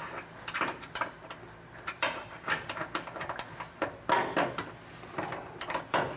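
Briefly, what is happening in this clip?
Hand ratchet wrench clicking in short irregular strokes while a hinge bolt on a billet aluminum hood hinge is snugged.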